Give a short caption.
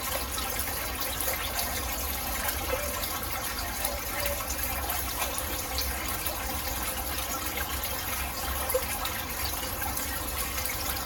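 Steady rain falling on a garden, with scattered drips and a low rumble underneath.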